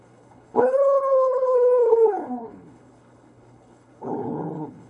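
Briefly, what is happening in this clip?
Pembroke Welsh Corgi howling: four long howls, each starting high and sliding down in pitch, the third wavering down and back up before it ends.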